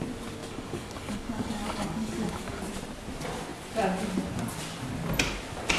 Seilbahnankunft Lauchernalp
Ankunft der Seilbahn auf der Lauchernalp.
Wiler (Lötschen), Schweiz, 8 July 2011